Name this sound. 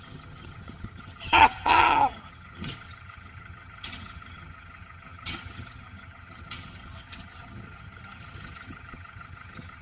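wind and yell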